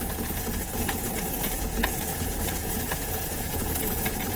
geldzählmaschine, direktmikrophonierung
Vorgang 03
soundmap nrw - sound in public spaces - in & outdoor nearfield recordings